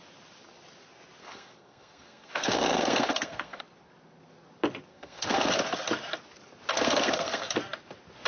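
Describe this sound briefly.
Two-stroke engine of a Remington Super 754 chainsaw being pull-started. It fires in several short bursts.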